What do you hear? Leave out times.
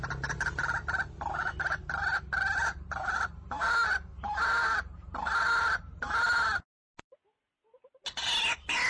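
White-breasted waterhen (ruak-ruak) calling.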